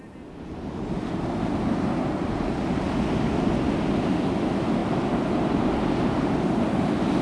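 Ocean surf: waves breaking and washing onto a beach, a steady rushing that swells in over the first second or so.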